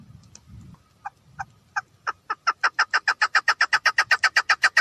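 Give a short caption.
Chukar partridge calling.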